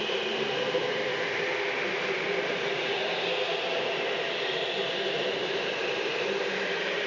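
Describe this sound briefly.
Electric go-karts running on an indoor concrete track: a steady hum under higher motor whines that rise and fall as karts accelerate and pass.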